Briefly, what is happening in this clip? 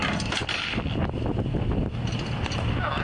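Wind buffeting the microphone over a boat's engine running steadily at sea.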